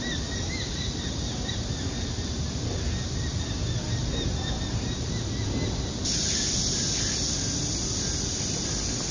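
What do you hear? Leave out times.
Insects droning in a high-pitched chorus over steady outdoor background noise.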